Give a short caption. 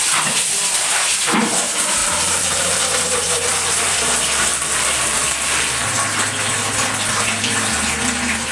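Water running steadily from a tap into a plastic bucket, with sloshing and splashing as clothes are rinsed and wrung out by hand in a basin.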